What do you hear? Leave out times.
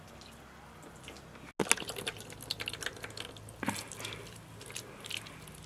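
Water dripping and splashing into a plastic basin as a wet grated mash is squeezed and worked by hand, in quick irregular drips and small splashes.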